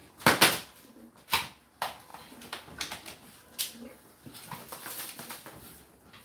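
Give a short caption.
Whirlpool WFO3P33DLXUK dishwasher in its first rinse: water thrown from the spray arms splashes against the inside of the door and the load, heard as irregular swishes and knocks.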